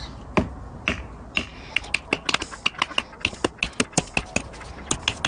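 Wooden baton striking the spine of a knife driven into a small log to split it (batoning). It makes a run of about two dozen light, sharp taps, about two a second at first, then quickening to four or five a second.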